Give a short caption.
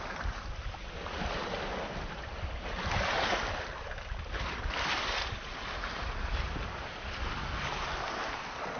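Water rushing and splashing along a Dehler 34 sailboat's hull under way, with heavy wind noise on the microphone.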